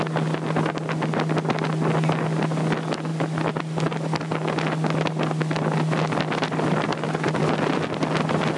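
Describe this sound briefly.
Motorboat engine running at a steady speed with a constant low hum, under heavy wind noise on the microphone as the boat moves.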